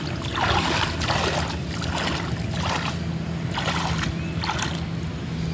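Hands splashing and scooping through shallow muddy water, in a run of separate splashes about once a second.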